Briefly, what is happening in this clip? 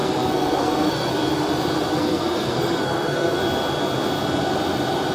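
Steady din of a running HDPE blown-film extrusion line, centred on a Kung Hsing extruder over 40 years old: motor and gearbox running, with a couple of thin steady whines above the rumble.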